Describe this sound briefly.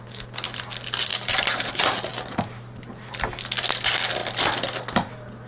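Hockey trading card packs being handled: foil wrappers crinkling and tearing, and cards slid and flicked against each other in quick irregular clicks, over a steady low hum.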